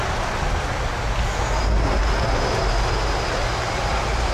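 City street traffic: vehicles running past in a steady wash of road noise, with a low rumble that swells briefly about two seconds in.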